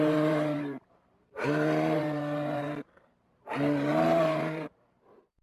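Moose calling: three drawn-out calls, each about a second long on a steady low pitch, one roughly every two seconds; the third wavers a little in pitch.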